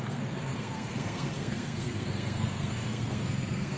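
Motorcycles and other road traffic passing over a railway level crossing: a steady low engine rumble, with a faint rising engine note in the first second or so.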